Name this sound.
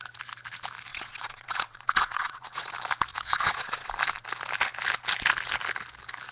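pack wrapper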